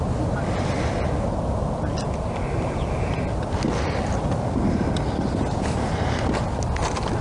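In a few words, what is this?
ambience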